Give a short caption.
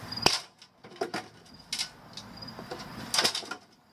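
Sheet-metal panel of a furnace heat exchanger being handled and set onto the assembly.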